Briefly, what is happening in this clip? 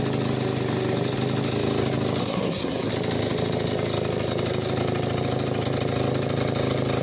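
Vintage J.A.P. stationary engine running steadily, driving its water pump.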